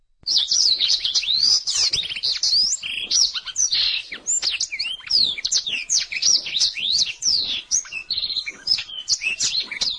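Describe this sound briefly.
Domestic canary singing in three long bursts of rapid trills, chirps and sweeping whistled notes, with two short silent breaks between them.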